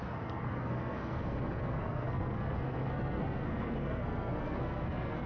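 Steady low hum of a car engine with road and traffic noise, heard from a car in city traffic.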